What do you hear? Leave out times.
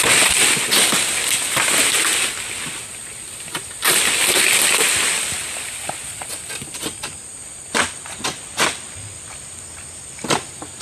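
Oil palm fronds being cut with a long-pole harvesting sickle (egrek): sharp strokes of the blade and rustling of the fronds.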